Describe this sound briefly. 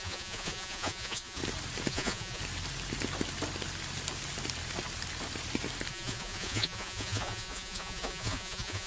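Steady rain, with many separate drops ticking through the even hiss.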